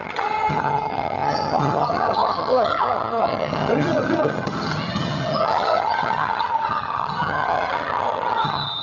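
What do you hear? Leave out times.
Volleyball being served and struck during rallies, the hits of the ball echoing in a large hall, with voices of players and spectators throughout.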